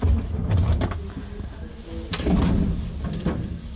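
Clunks and knocks of a tiny hotel lift's door being worked, with a loud rattling clatter about two and a half seconds in and a sharp click near the end.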